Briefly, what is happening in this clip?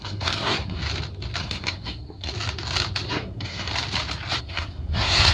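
Hands squeezing, crumbling and letting damp sand fall in a plastic tub: an uneven run of gritty crunching and rustling strokes.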